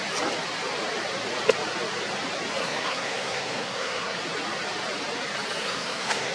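Steady outdoor background hiss with no distinct source, broken by a few short sharp clicks: the sharpest about one and a half seconds in, another near the end.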